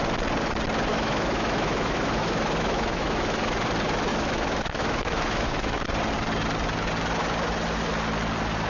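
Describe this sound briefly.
CH-146 Griffon helicopter hovering close overhead.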